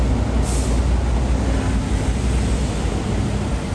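Street traffic: a loud, steady low rumble of vehicle engines that starts suddenly.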